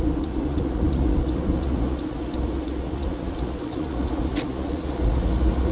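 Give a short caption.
Car being driven, with a steady rumble of engine and road noise.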